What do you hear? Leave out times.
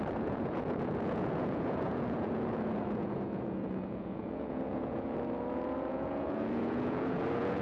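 Yamaha R1 sportbike's inline-four engine at racing speed, heard onboard under a heavy rush of wind.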